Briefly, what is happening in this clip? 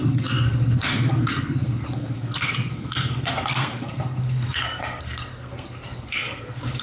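Close-up eating by hand: chewing mouthfuls of rice and chicken curry, and fingers mixing the food on a steel plate. It is heard as many short, wet clicks over a low, steady hum.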